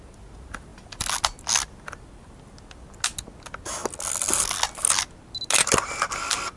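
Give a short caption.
Vintage film cameras being operated.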